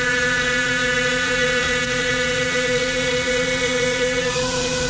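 High-frequency CNC spindle at 15,000 RPM driving a 9 mm two-flute solid carbide end mill through aluminium, 10 mm deep at a 1.5 mm width of cut: a steady pitched hum with a stack of overtones. The higher overtones fade about four and a half seconds in while the main tone carries on.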